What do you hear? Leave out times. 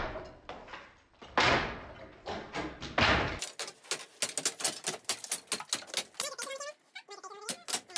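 Wall demolition: plaster and wooden lath being knocked and pried off the studs, with repeated sharp strikes, cracking and clattering.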